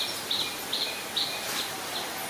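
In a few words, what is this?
animal call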